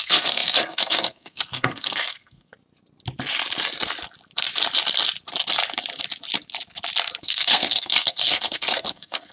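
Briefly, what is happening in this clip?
Trading card pack wrappers being torn open and crinkled by hand, one pack after another.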